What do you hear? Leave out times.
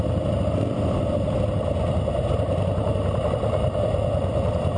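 Harley-Davidson Fat Boy Lo's air-cooled V-twin engine running steadily at a slow parade pace, heard from a camera mounted on the bike, with other motorcycles riding close by.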